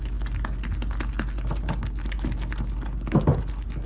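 Spatula beating thick cake batter by hand in a glass mixing bowl: quick, irregular clicks and taps as it strikes and scrapes the glass, with a couple of louder knocks about three and a half seconds in.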